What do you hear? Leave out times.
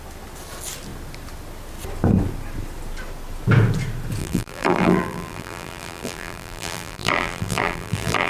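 Kitchen knife slicing onions on a wooden cutting board.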